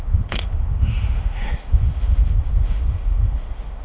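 A single sharp click about half a second in as a Trangia Mini cook set is set down, over a steady low rumble.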